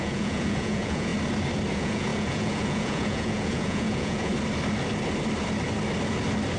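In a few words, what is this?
freight train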